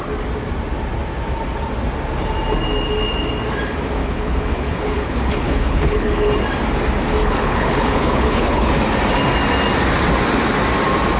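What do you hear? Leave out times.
Northern multiple unit train moving out along the platform: a steady low engine and wheel rumble.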